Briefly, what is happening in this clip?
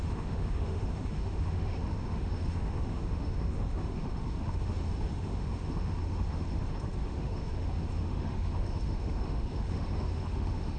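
Loud, steady, low engine drone of large river passenger launches running at speed, mixed with the rush of churning water and wind. The drone runs unbroken, heaviest in the low bass.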